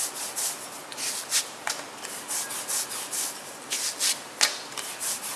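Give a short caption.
Wooden rolling pin rolled back and forth over dough on a silicone baking mat: a steady soft rubbing, scraping sound with a few light knocks.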